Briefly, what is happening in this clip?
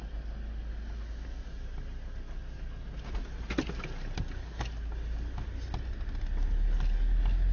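Motorhome cab interior while driving slowly.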